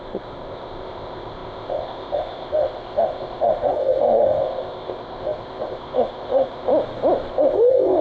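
An owl hooting: two runs of quick, evenly spaced hoots, each run ending in a longer, drawn-out falling hoot.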